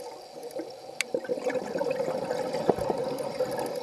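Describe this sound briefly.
Scuba diver breathing through a regulator: a rushing burble of exhaled bubbles.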